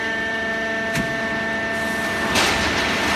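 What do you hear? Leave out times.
Horizontal hydraulic waste paper baler running: a steady machine hum with several held tones.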